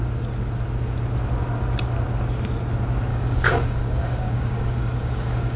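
A steady low hum of background room noise, with one light click a little past halfway.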